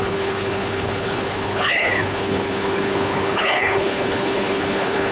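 Orange-and-white domestic cat meowing three times, short calls about two seconds apart, over a steady low hum.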